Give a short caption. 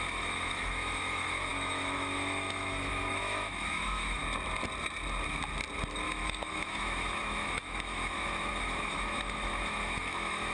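Dirt-track race car engine heard from inside the cockpit at racing speed, its pitch climbing on the straights and dropping off into the turns, lap after lap. A steady high buzz and a heavy low rumble run under it.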